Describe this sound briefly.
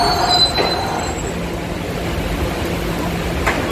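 Tokyo Metro Marunouchi Line subway train pulling into the platform and braking to a stop, its running noise carrying a steady hum.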